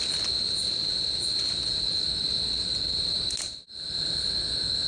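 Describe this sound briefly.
Night insects chirring steadily at a high pitch.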